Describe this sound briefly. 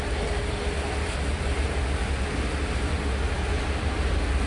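Diesel engines of a large double-ended passenger ferry running as it manoeuvres alongside a wharf, a deep steady rumble.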